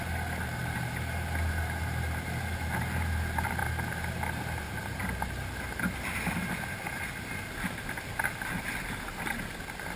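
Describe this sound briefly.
Muffled underwater sound inside a crab pot on the seabed, heard through a camera housing.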